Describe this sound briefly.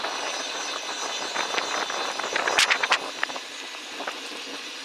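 Bicycle rolling along a woodland trail: a steady rush of tyre and wind noise with scattered irregular clicks and crackles, slowly fading.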